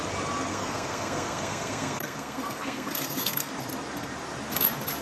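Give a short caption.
Heavy machine-shop noise: a steady clattering din of running machinery.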